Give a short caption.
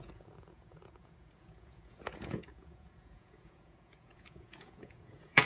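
A small faux-leather backpack being handled: the bag rustles and its metal zipper pulls and clasp hardware clink, in a few short separate bursts with quiet in between.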